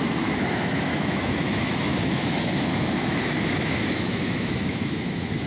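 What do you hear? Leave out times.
Ocean surf breaking on the beach, heard as a steady, unbroken wash of noise.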